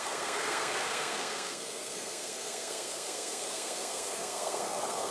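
Ocean surf: waves breaking and washing up the beach in a steady hiss, easing a little about a second in and swelling again near the end.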